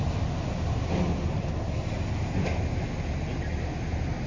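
Outdoor ambience on a walk: a steady low rumble, typical of wind on the microphone or a running engine, with faint voices of passers-by now and then.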